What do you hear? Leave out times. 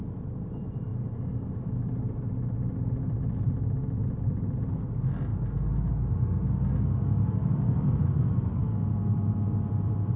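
Detroit Diesel Series 60 diesel engine of a 2001 MCI D4000 coach, heard on board from the rear seats, running under load.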